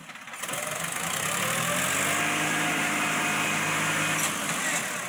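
Vehicle engine running at road speed, its pitch rising and then easing off near the end, over steady road and wind noise.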